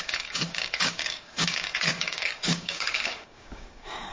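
Aerosol spray paint can being shaken, the mixing ball inside rattling in quick bursts of sharp metallic clicks about twice a second. The rattling stops about three and a half seconds in, and a single soft thump follows near the end.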